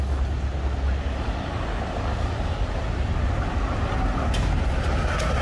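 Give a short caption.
Street traffic ambience.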